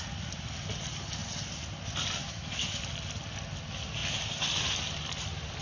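Dry fallen leaves crackling and rustling in short bursts as macaques move through them, over a steady low rumble.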